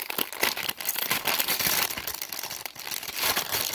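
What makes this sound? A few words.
plastic bag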